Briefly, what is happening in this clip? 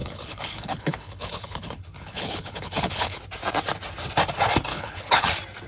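Rigid foam insulation board rubbing and scraping against the sheet-metal housing of a Coleman Mach rooftop RV air conditioner as it is worked into place by hand, a deliberately tight fit.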